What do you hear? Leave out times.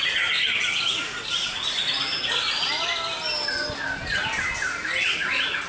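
Several white-rumped shamas (murai batu) singing at once in contest cages: a dense, unbroken mix of loud whistled phrases and fast chattering trills overlapping one another.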